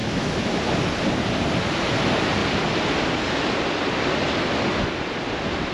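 Sea surf breaking and washing over a rocky granite shoreline, a steady rushing, mixed with wind buffeting the microphone.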